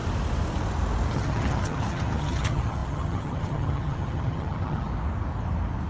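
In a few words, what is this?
road traffic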